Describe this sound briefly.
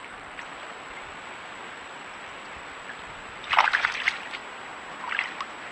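Eurasian beavers moving through shallow water at the bank's edge.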